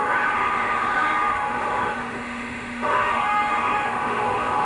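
Sound-equipped HO scale model locomotive blowing its chime horn: two long blasts, breaking off about two seconds in and resuming a second later, over a steady low hum.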